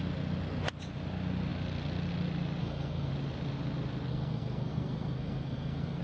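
An 8-iron striking a golf ball: one sharp click about half a second in, over a steady low motor hum.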